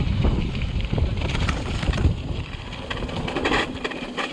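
Mountain bike riding over a dirt road: wind rumbling on the microphone, tyres on the loose surface and the bike rattling, with a short scraping hiss about three and a half seconds in.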